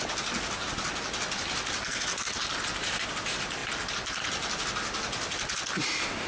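Binaural recording of matches rattling in a shaken wooden matchbox: a dense run of quick dry clicks and rattles, growing louder near the end.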